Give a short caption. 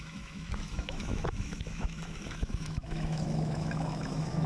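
A steady low motor hum carried through the water of a tank crowded with spiny lobsters.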